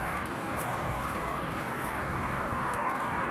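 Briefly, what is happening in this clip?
Steady rushing noise of a grass and brush fire burning.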